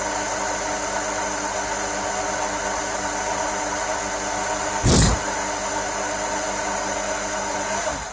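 A large Chinese metal lathe running steadily, its motor and spindle giving a steady hum made of several tones. A single brief loud thump comes about four and a half seconds in. Near the end the lathe is switched off and its sound dies away.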